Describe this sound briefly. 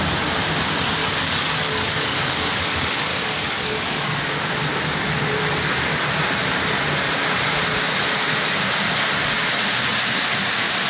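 Two Kato N-scale bullet-train models running at full throttle: a steady rushing whir of the small metal wheels and motors on the track, holding even throughout.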